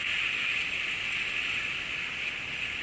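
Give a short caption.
Whitewater rapids rushing around a kayak.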